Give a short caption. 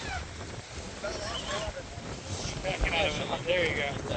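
Strong wind buffeting the microphone.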